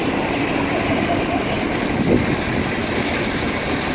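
Street traffic with city buses running close by, a steady engine and road noise, and one brief louder sound a little over two seconds in.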